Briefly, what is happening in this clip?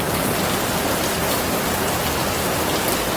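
Steady rain falling, a continuous even hiss with a few sharper drop ticks.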